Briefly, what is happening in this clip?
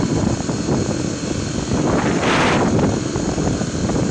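Kawasaki KLX300SM supermoto's single-cylinder engine running steadily.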